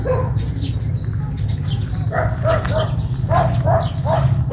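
A dog barking in a quick series, about two or three barks a second, starting about halfway through, over a steady low hum.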